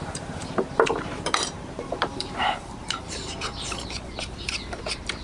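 Small knife shaving the skin off a green mango: a run of short, irregular scraping cuts as the blade strips the peel.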